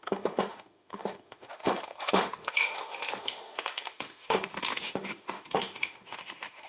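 Steel C-clamp being unscrewed and taken off glued plywood pieces: a run of irregular light metal clinks and wooden knocks from the clamp's screw and handle and the boards being handled on the bench.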